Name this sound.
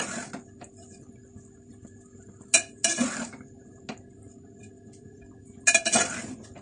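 pot and spoon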